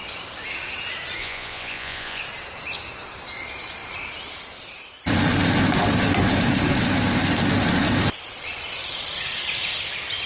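Diced onion sizzling in hot oil in a frying pan while a wooden spoon stirs it, with a couple of sharp knocks of the spoon. The loud sizzle starts suddenly a little after halfway, lasts about three seconds and cuts off abruptly.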